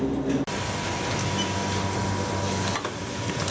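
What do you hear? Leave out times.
Carton-making machinery running in a cardboard box factory: a steady machine hum with repeated clacks from the sheet feeder and slotting rollers.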